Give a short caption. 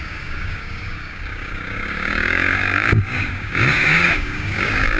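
Honda CRF450 motocross bike's single-cylinder four-stroke engine being ridden hard on a dirt track, its revs rising and falling through the gears, with louder surges under throttle and a few sharp knocks from the bike over bumps. Heard from a camera on the rider's helmet.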